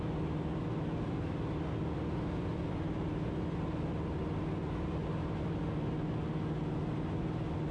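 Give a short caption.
Super Cub's piston engine and propeller running steadily in cruise flight, heard from inside the small cabin.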